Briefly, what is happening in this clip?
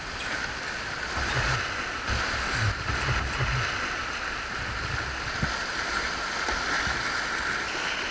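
Whitewater rapids rushing steadily around a packraft.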